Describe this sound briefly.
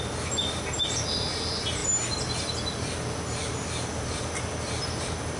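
Outdoor backyard ambience: a steady background hiss and a thin, steady high tone.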